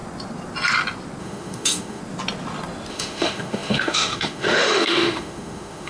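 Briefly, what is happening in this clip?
Knife and fork clinking and scraping on a dinner plate: a scatter of light clicks and short scrapes.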